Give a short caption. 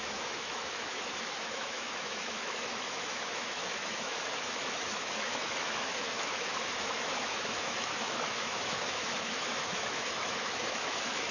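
Mountain stream running over rocks, a steady rush of flowing water.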